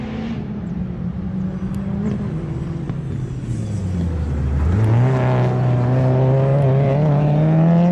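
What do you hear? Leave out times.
Subaru Impreza WRX STI rally car's turbocharged flat-four boxer engine revving hard under acceleration. Its pitch climbs and drops back again and again at the gear changes.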